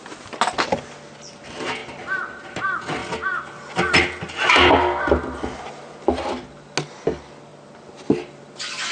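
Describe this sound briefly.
Drained oil splashing and dripping into a steel waste-oil drum, mixed with scattered sharp knocks and clatter of metal being handled.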